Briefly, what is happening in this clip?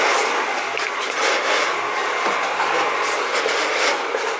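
Hands kneading dough on a floured work surface: faint, steady rubbing and pressing.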